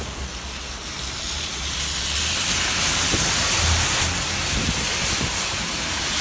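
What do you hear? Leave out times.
Steady city street ambience.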